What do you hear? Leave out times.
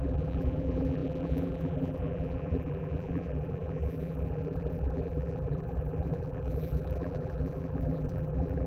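Steady engine and road noise from inside a moving vehicle: a low rumble with a steady droning tone above it.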